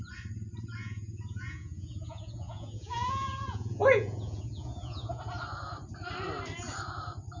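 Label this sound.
chick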